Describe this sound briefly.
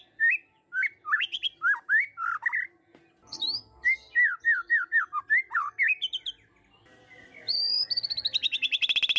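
A caged white-rumped shama singing.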